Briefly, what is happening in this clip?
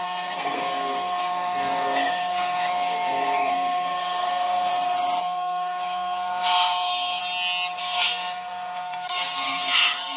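Small electric power tool running steadily with a high motor whine, with several harsher surges as it bites into the wood.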